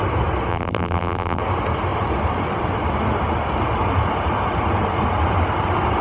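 Subway train running through a tunnel, heard from inside the front car: a steady rumble of wheels on rail, with a faint click about half a second in.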